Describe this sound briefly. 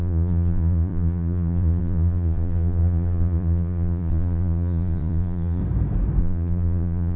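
Steady low rumble of engine and road noise heard from inside a car's cabin while following a loaded dump truck.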